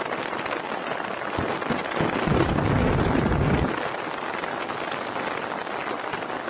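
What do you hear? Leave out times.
Wind blowing over the microphone of a bass boat running at speed, over the rush of water along the hull.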